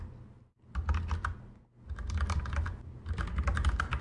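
Computer keyboard typing in quick bursts of keystrokes, with a couple of short pauses between bursts.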